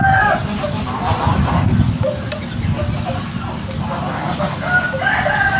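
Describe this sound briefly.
A rooster crowing.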